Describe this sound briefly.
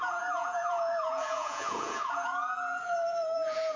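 Dog howling along with a siren.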